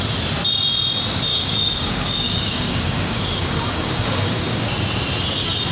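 Steady din of busy road traffic, with cars, motorbikes and auto-rickshaws passing below, and a thin high whine that comes and goes over it. The sound dips out briefly at the start and again about half a second in.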